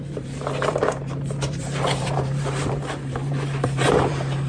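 Packaging and items being handled and rummaged through, with scattered light rustles and clicks and one sharp knock about four seconds in, over a steady low hum.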